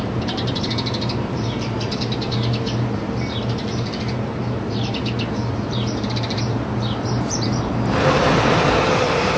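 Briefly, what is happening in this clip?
Birds chirping over a steady low hum as a Coaster commuter train passes at a distance.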